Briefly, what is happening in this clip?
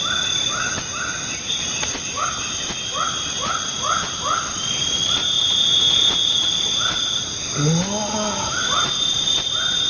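Loud night chorus of crickets and other insects.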